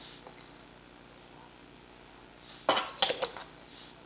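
A few quick clicks and taps, about three seconds in, as the plastic brush cap comes off a small glass bottle of model cement, set among short soft hisses over quiet room tone.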